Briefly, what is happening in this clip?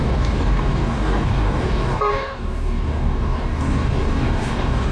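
Vehicle horns sounding over steady wind and road noise.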